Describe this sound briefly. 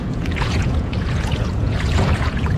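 Wind buffeting the microphone in a steady low rumble.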